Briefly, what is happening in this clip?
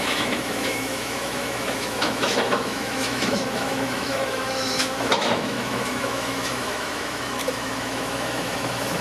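Caterpillar long-reach hydraulic excavator running with a steady engine hum, with frequent knocks and clanks as the bucket and boom work the earth bank.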